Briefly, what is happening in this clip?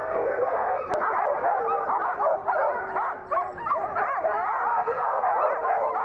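A harnessed team of sled huskies barking and yipping all at once in a dense, unbroken din, the excited clamour of sled dogs waiting on the gangline to run.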